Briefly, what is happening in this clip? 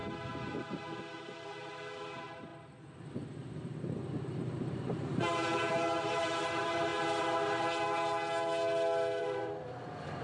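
Multi-chime air horn of a BNSF diesel freight locomotive sounding two long blasts, a short one and a long one: the standard grade-crossing warning. The locomotive and train rumble underneath as they approach and pass.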